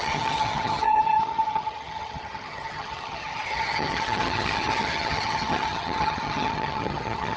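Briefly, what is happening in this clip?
Interurban tram running along street track, its steady wheel-and-rail rumble broken by sharp clicks as the wheels pass over rail joints.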